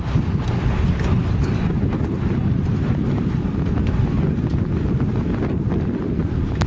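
Wind buffeting the microphone with a steady low rumble, over the sound of the open sea; near the end come a few sharp clicks.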